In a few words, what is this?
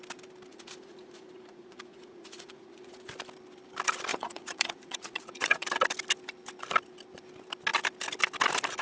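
wood stove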